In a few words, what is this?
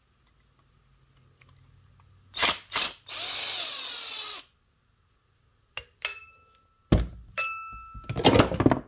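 power driver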